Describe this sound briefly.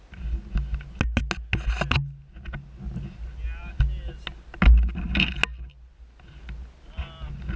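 A fallen Kawasaki dirt bike being hauled upright on loose rock: scuffing and handling noise with sharp clunks.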